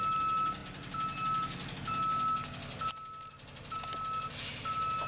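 Tow truck's reversing alarm beeping steadily, one even-pitched beep about once a second, as the truck backs up on an icy street.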